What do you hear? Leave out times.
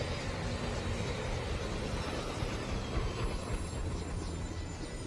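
Helicopter running on the ground with its rotor turning: a steady rushing noise over a low rumble.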